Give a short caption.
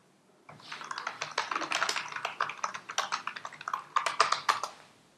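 Rapid typing on a computer keyboard in two runs of quick keystrokes. The first ends with a single sharper key press.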